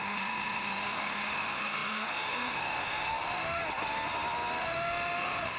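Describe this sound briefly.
Racing motorcycle engine running hard, heard from onboard.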